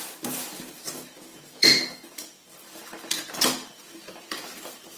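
Cardboard box being opened by hand: the lid tab and inner flaps pulled and folded back in a series of scrapes and clicks, with one sharp snap about two seconds in as the loudest sound.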